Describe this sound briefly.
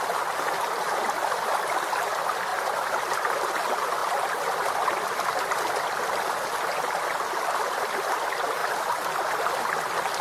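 Steady rushing noise like a flowing stream, even in level throughout.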